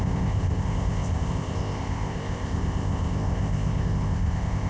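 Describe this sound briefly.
Steady low rumble and hum of a boat motor.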